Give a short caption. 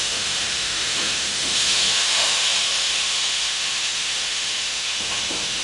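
Chicken thighs frying in a hot pan.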